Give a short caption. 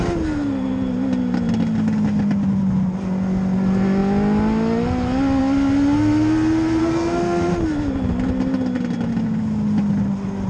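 Race car engine heard from inside the cockpit, its pitch climbing along each straight.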